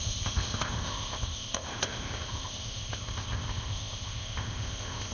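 Steady high-pitched insect chorus, with a low steady hum beneath it. A few sharp clicks stand out: one a little over half a second in, and two more close together around one and a half seconds in.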